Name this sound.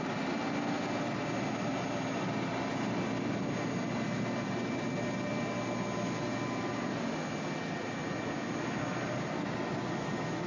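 jet engine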